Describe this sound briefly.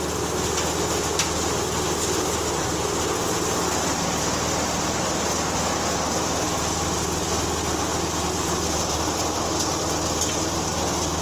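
Motor of a drum-type chicken plucking machine running with a steady hum.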